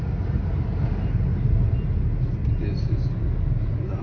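Steady low rumble of a car driving in city traffic, heard from inside the cabin.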